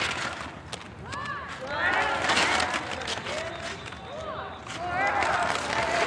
Shaler Ave, Glendale, NY, USA - Roller Derby Training Exercises
A roller derby team performs a set of exercises that consist of sudden skating stops.